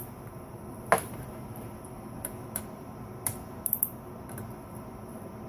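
Torque wrench and socket clicking and tapping on the camshaft bearing cap nuts of a bare cylinder head as they are re-torqued to 15 ft-lb: a few small metallic clicks, with one sharp click about half a second in.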